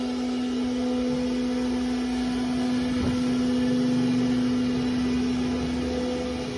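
CNC router spindle motor running at speed, a steady high-pitched hum that holds one pitch throughout, with one short knock about three seconds in.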